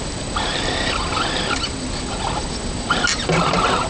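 An RC model speedboat's outboard motor whining faintly in short spurts as it is eased in to shore, with a brief clatter and a few clicks about three seconds in.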